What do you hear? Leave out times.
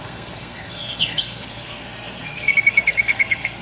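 Birds calling faintly.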